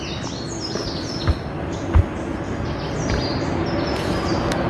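Songbirds singing, a run of short falling chirps, over a steady hum of truck traffic on a nearby highway. Two dull thumps come about one and a half and two seconds in.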